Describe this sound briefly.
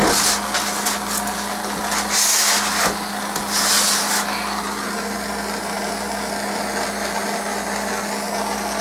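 Handheld plumbing torch burning with a steady hiss over a constant low hum.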